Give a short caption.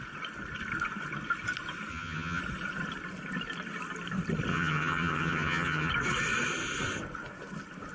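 Scuba diver breathing through a regulator underwater.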